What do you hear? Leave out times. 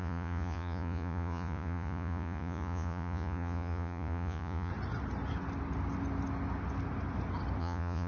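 Steady low rumble of an idling car, heard from inside the car, holding an even level throughout.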